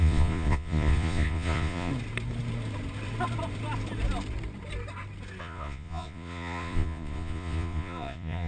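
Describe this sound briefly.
Car engine running and revving, heard inside the cabin while driving over a rough dirt track, with repeated loud thumps and rattles as the car hits bumps.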